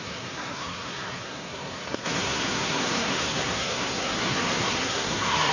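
Steady rush of a fast mountain stream and waterfall, which jumps suddenly louder a little over one and a half seconds in. Over it, domestic geese give a few short honks, faint at first and clearer near the end.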